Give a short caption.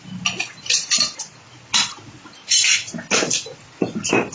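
A hammer striking a small freshly cast lead fishing sinker in its metal casing on a concrete floor: a few single blows.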